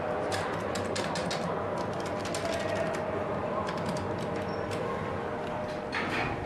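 Innovation Bruiser pushbuttons in a Schindler elevator car clicking as they are pressed several times over steady background noise. About five and a half seconds in, the elevator doors slide shut with a short rush of noise.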